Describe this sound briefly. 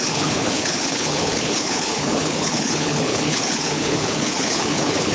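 Curioni 2800NT inline machine running at production speed, its servo-driven sewing section cycling in a fast, even rhythm over a continuous loud mechanical clatter.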